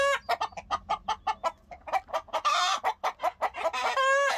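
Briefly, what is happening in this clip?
A flock of hens and roosters clucking rapidly and noisily.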